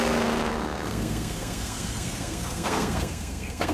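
Light single-engine propeller plane's engine droning with its pitch falling as it flies past, then a few short noisy scrapes as it touches down on grass.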